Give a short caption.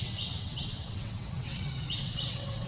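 A steady, high insect drone at one pitch, with frequent short bird calls over it, several falling in pitch, and a steady low rumble underneath.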